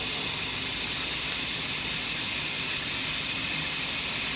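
Compressed air hissing steadily into a homemade radiator held underwater, pressurizing it for a leak check.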